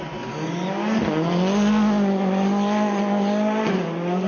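Rally car engine at high revs: its pitch climbs over the first second, holds steady, then drops briefly just before four seconds in before holding again.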